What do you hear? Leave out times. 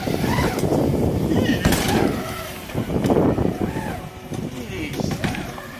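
BMX bike tyres rolling across a ramp's surface.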